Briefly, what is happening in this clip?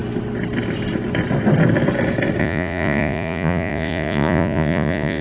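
Water from a kitchen sink pull-out sprayer running and splashing onto wet dreadlocks while hands work the hair.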